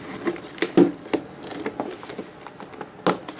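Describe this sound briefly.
Hands handling a printed cardboard product box, fingers picking and scratching at its edge and tape seal, giving scattered light taps, scrapes and clicks.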